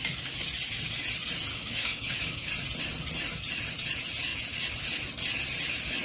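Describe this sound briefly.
Steel kitchen knife blade being sharpened on a whetstone.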